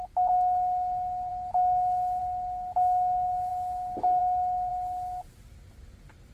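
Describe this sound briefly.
GMC Sierra/Chevy Silverado warning chime repeating with the key on.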